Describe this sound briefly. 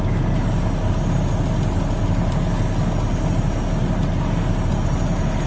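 Heavy hydraulic excavator running steadily as it breaks up a concrete bridge, its diesel engine drone steady throughout.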